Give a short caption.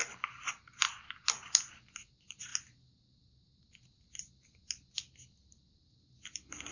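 Thin kami origami paper being folded and creased by hand.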